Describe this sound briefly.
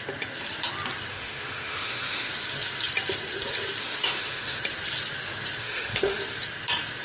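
Sliced onions sizzling in hot oil in an aluminium pressure cooker as a steady hiss, stirred with a wooden spatula that knocks and scrapes against the pot now and then.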